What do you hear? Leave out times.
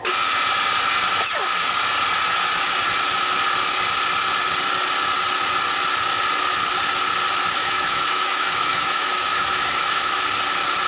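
Horizontal milling machine running, its gear cutter cutting a tooth slot in a pinion shaft under coolant.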